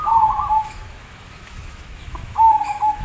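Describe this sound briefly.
Caged zebra dove (perkutut) cooing.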